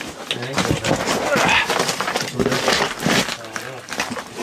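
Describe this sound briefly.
People scrambling over loose rock: repeated crunching footsteps, scrapes and knocks, with clothing rustling.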